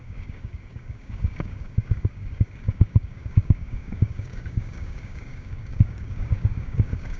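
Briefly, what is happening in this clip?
Mountain bike riding fast down a rough dirt singletrack: a constant rumble of tyres and wind on the action-camera microphone, with frequent knocks and rattles as the bike hits bumps.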